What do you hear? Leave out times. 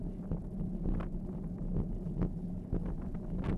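Wind buffeting the microphone of a camera on a moving bicycle, a steady rushing noise.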